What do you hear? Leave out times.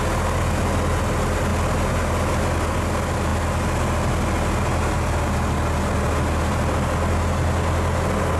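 Piper PA-28 Cadet's four-cylinder engine and propeller droning at reduced power on final approach, heard from inside the cockpit.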